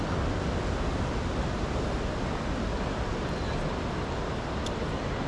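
Steady city street ambience dominated by a low rumble of traffic, with a single brief click a little after four and a half seconds in.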